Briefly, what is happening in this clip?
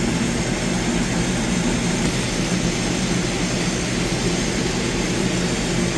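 Steady low drone of commercial kitchen machinery running, an even fan-like hum with no breaks.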